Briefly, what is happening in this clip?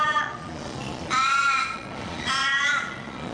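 Australian raven calling.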